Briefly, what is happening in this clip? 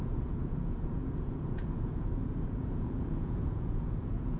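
Inside the cabin of a 2021 BMW 228i Gran Coupe on the move: the 2.0-litre turbocharged four-cylinder and tyre noise make a steady low drone.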